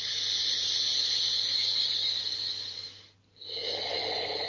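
A man breathing slowly through his nose with his mouth closed. He draws a long, steady breath in for about three seconds, pauses briefly, then starts a slow breath out.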